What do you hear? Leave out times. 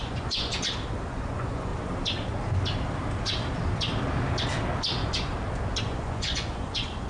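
A flock of Eurasian tree sparrows chirping.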